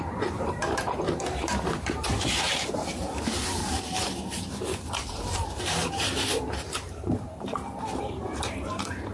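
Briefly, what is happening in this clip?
Close-up eating sounds of a person eating rice and roast chicken by hand: steady chewing with many small wet clicks and mouth noises.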